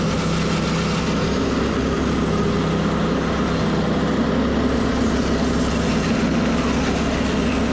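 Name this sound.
sawmill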